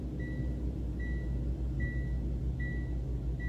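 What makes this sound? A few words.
truck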